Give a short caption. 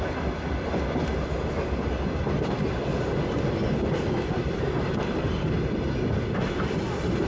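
A moving train running along the track.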